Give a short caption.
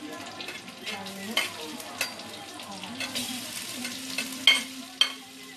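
Chopped onion, garlic, chilies and tomato sizzling in hot oil in a metal wok while a metal spatula stirs and scrapes them. It gives a few sharp knocks against the pan.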